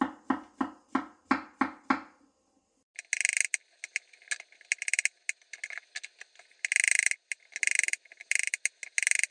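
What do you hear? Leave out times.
A knife chopping on a cutting board in bursts of quick strokes, cutting up mushrooms.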